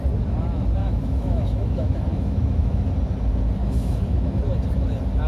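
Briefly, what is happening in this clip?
Steady low drone of an aircraft heard from inside the passenger cabin, with voices talking underneath.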